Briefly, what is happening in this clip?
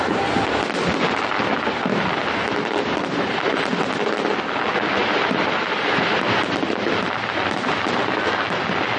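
Fireworks display in full barrage.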